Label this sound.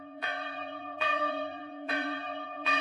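church bell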